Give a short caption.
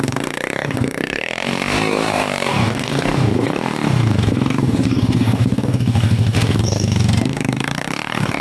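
Honda TRX300EX quad's single-cylinder four-stroke engine being ridden hard on a dirt trail, revving up and down over and over as the rider works the throttle and gears, with a few sharp clacks from the machine.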